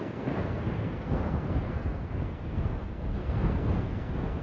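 Sound-designed rush built from recorded fabric swishes, layered into a dense, surging whoosh with a heavy low rumble. It stands in for descending through thick clouds.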